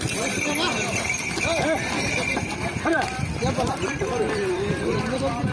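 Men calling out and talking around Khillar bulls, with the clatter of the bulls' hooves on dry ground and a few short knocks.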